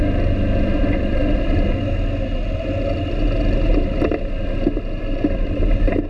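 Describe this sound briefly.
ATV engine running steadily while riding over a rough dirt trail, its pitch wavering a little with the throttle. Occasional knocks come from the machine jolting over bumps.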